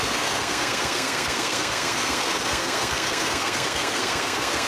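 Heavy rain coming down steadily on the truck, heard from inside the cab as an even rushing hiss.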